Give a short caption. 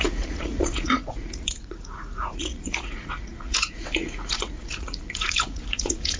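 Close-miked chewing of ribbon pasta in meat sauce: wet, sticky mouth sounds and irregular soft clicks throughout.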